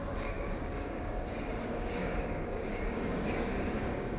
Power Station of Art, Shanghai - in the Museum
Standing on the third floor hall museum, The museum exhibition is arranged, Binaural recording, Zoom H6+ Soundman OKM II
Shanghai, China, 28 November, ~14:00